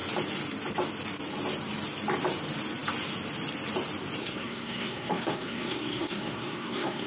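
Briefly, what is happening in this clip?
Sliced onions frying in oil in a nonstick kadai: a faint, steady sizzle, with scattered light scrapes and taps of a spatula stirring them.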